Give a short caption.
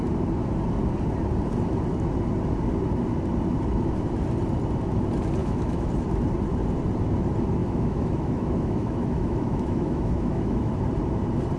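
Steady cabin noise inside a Boeing 737-900ER taxiing, heard over the wing: its CFM56-7B jet engines at taxi power with a low, even rumble.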